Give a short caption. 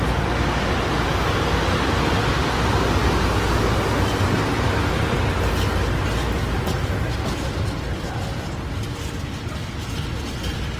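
Trenitalia E652 electric locomotive pulling a container freight train slowly away: a steady hum from the locomotive that swells as it draws past.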